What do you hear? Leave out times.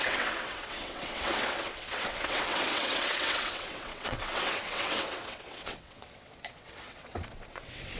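Wet sponges full of a paste-and-powder mixture being squeezed by hand: swelling waves of squelching and foamy crackle.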